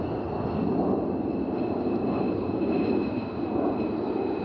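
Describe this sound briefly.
F-15J Eagle fighter's twin Pratt & Whitney F100 turbofans running during the landing rollout: loud jet noise with a high turbine whine that slowly falls in pitch.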